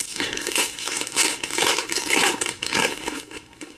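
A foil packet of Panini EURO 2016 trading cards being torn open and crinkled by hand: a run of short crackling rips, loudest around the middle, dying down near the end.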